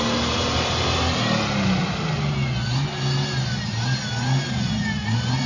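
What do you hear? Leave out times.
Engine of a modified Jeep-style off-road 4x4 on oversized tractor-tread tyres, revving up and down again and again as the vehicle crawls over a steep dirt mound, its pitch repeatedly rising and falling.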